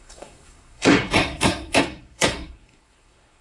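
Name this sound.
hammer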